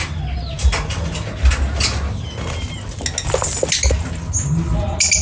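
Group of perched lovebirds giving short, sharp high-pitched chirps several times, with a few low thumps in between.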